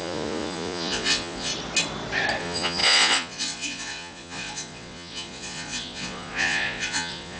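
Steel spanners clicking and clinking against a bolt and nut as a homemade rivnut tool squeezes a rivnut into a steel swinging arm. There are scattered light clicks, with one sharp metallic clink about two and a half seconds in.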